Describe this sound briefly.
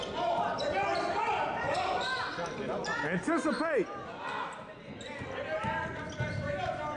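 Basketball game in a gym: a ball dribbled on the hardwood floor, sneakers squeaking, and indistinct shouts from players and spectators, echoing in the large hall.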